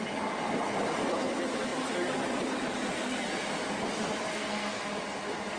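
Class 317 electric multiple unit running past the platform: a loud, steady noise of wheels on rail and running gear, with a rhythmic clickety-clack.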